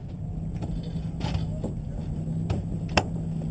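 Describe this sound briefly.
Fishing boat's engine running with a steady low hum, under scattered small clicks and knocks on the deck.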